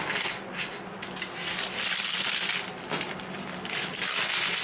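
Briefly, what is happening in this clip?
A knife sawing through the crisp, flaky puff-pastry crust of a baked beef Wellington, crackling and crunching in uneven spells with short pauses. A faint steady hum runs underneath.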